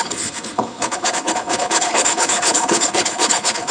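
A coin scratching the coating off a lottery scratch-off ticket: a fast, faint run of short rasping strokes, with one sharper click just under a second in.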